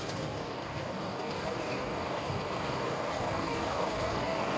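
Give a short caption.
Narrow-gauge diesel locomotive approaching slowly along the track, its engine running and growing steadily louder as it draws close.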